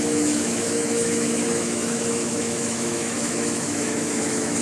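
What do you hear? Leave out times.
Steady hiss and hum of aquarium equipment: air pumps and filters running, with water bubbling in the tanks.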